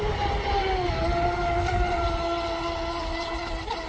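Electric RC speedboat's motor whining steadily at speed. The pitch steps down a little about a second in, holds level, then fades near the end.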